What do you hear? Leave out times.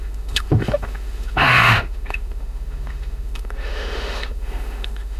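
Close-miked eating sounds.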